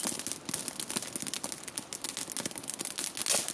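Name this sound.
crackling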